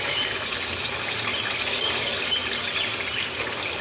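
Masala gravy being poured from a glass bowl into a frying pan of chicken in hot oil, the pan sizzling steadily with fine crackles and a couple of light clicks about halfway through.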